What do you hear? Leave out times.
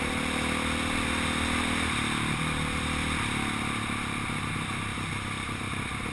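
Honda 450 dirt bike's single-cylinder four-stroke engine running at speed, its pitch rising and falling with throttle and gear changes, over a steady rush of wind on a helmet-mounted microphone.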